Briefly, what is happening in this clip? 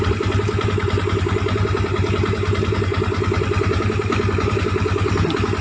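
Yamaha Vixion's single-cylinder four-stroke engine idling with a steady, even pulse, its top end freshly rebuilt.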